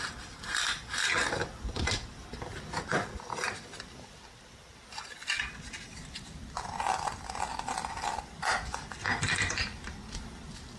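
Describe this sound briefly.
Plastic toy melon and wooden toy knife clicking, tapping and scraping on a small wooden cutting board as the toy melon is cut into two halves and the halves are set down. The sounds come in irregular clusters of sharp taps with brief pauses.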